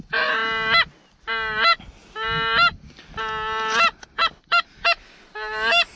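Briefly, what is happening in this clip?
Canada goose call being blown.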